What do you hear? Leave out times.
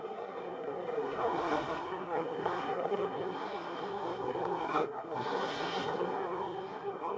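Rushing wind and rattling picked up by a balloon payload's onboard camera.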